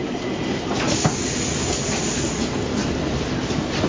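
Stockholm Metro C15 train heard from inside the car, slowing into a station: a steady rumble of wheels on rail with a few sharp clicks over the rail joints, and a brief high hiss about one and a half seconds in.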